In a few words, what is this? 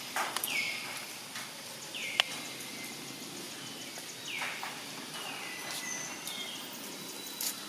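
animal call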